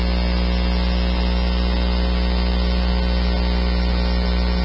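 Steady low electrical hum with faint hiss and nothing else: the background of the radio recording between transmissions.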